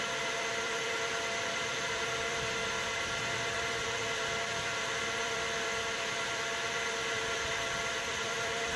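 Doosan DNM400 vertical machining center's high-torque spindle running at 1,000 RPM with a steady hum of several tones. Near the end it speeds up toward 4,000 RPM and the pitch rises.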